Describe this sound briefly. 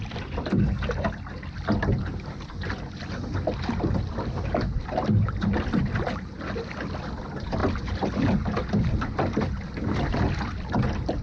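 Water splashing and gurgling along the hull of a small sailing dinghy under way, with wind buffeting the microphone.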